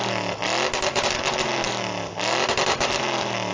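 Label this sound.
car exhaust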